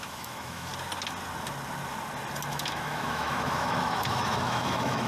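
A passing road vehicle, its noise swelling steadily over several seconds and loudest near the end, with a few light metallic clicks from a wrench on the engine's oil seal housing bolts.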